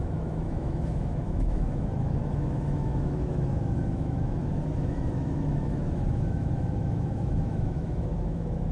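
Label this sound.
bus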